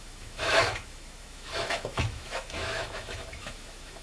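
Blue plastic-cased LiFePO4 battery cells sliding and scraping on a wooden bench as they are turned by hand, with a few light clicks and a knock about two seconds in.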